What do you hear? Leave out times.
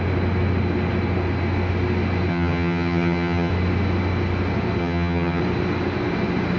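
An Indian Railways ALCO diesel locomotive's engine runs with a steady low drone as the train rolls by, over a constant rumble of wheels and track.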